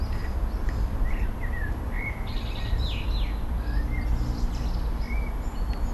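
Small birds chirping and warbling in short phrases, busiest about one and a half to two and a half seconds in, over a steady low outdoor rumble. A couple of sharp clicks sound right at the start.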